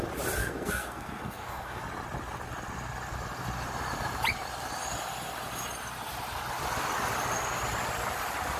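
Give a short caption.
Heavy truck diesel engines running close by as Volvo FH and Scania S500 tractor units drive past, a steady low engine note swelling as each one pulls through.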